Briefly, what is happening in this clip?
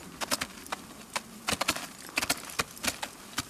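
Several climbers downclimbing a steep glacier snow slope facing inward, their boots kicking steps and ice axes striking into firm snow.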